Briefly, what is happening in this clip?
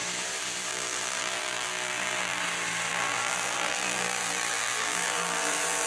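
Two-wheel-drive pulling truck's engine at full throttle hauling the sled.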